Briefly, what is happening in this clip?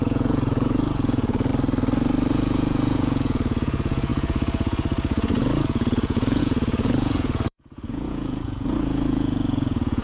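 2021 Beta 500 RRS enduro motorcycle's single-cylinder four-stroke engine running while riding, its pitch rising and falling with the throttle.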